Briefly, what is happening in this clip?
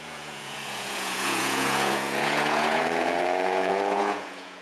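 Motorcycle engine accelerating along a road, growing louder with its pitch rising a little.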